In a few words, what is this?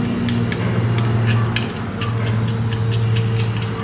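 metal tool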